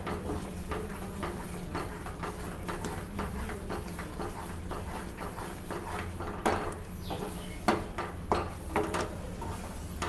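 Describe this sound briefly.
A wooden spatula stirring thick ash gourd halwa in a nonstick pan, irregular scrapes and soft taps against the pan as the mixture thickens.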